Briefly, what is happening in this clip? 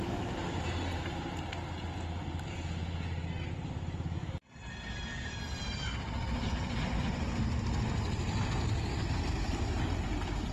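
Diesel engines of a bus and tipper trucks running with a deep, steady drone.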